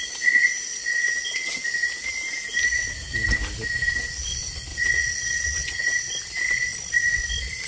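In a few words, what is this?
insects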